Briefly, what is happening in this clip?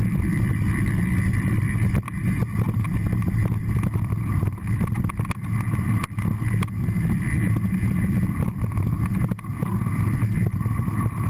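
A mountain bike rolling fast downhill over rocky dirt singletrack: a loud, steady wind rumble on the microphone with frequent knocks and rattles as the bike hits bumps and rocks.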